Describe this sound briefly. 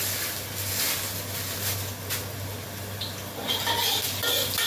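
Garlic and onion frying in oil in a wok, a steady sizzle.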